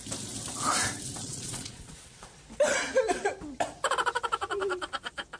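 Laughter in a rapid run of short pulses in the second half, with gasps and vocal sounds, over the splash of water running from a tap in the first couple of seconds.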